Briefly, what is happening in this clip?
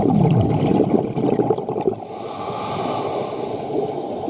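A scuba diver breathing through a regulator underwater, heard as a continuous gurgle of bubbles.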